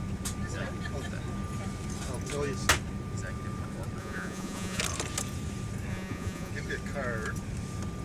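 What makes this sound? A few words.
airliner cabin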